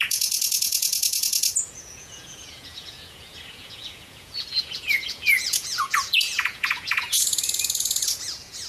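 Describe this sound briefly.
Birds chirping.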